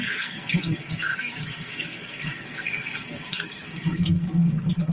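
Kitchen faucet running into a stainless steel sink as hands are rinsed under the stream, a steady splashing hiss. The water is shut off near the end.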